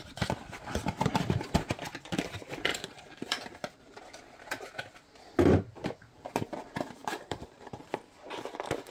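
Small cardboard boxes and their packaging being handled: crinkling and rustling with scattered light clicks. About five and a half seconds in, a single loud knock as a box is set down on the wooden desk.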